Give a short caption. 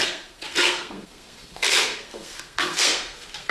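Clatter and knocks of renovation work.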